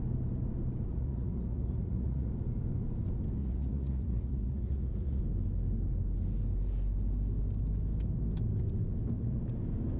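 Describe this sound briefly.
Cabin noise of a 2013 Volkswagen Passat 2.0 TDI four-cylinder turbodiesel at a steady cruise: an even low rumble of engine and tyres on the road.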